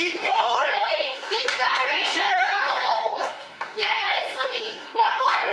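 Mostly speech: girls' voices talking and calling out over each other, with a few hand claps mixed in.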